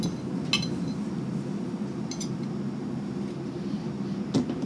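Several light clinks of a metal fork against a china plate, the loudest near the end, over a steady low hum.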